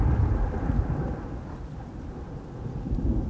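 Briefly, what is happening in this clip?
Thunder.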